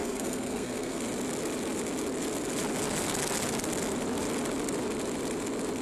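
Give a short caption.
Bobby-Car rolling fast down an asphalt road: a loud, steady rumble from its wheels on the road surface, mixed with wind.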